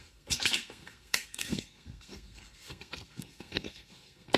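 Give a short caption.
Handling noise close to a phone microphone: scattered crackles and clicks.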